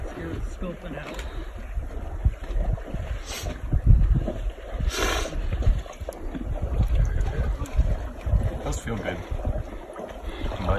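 Wind rumbling on the microphone, with faint distant voices and a couple of brief rustles.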